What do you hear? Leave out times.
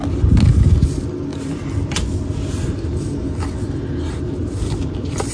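Baseball trading cards being handled and slid against one another: faint scattered scrapes and ticks over a low steady room hum.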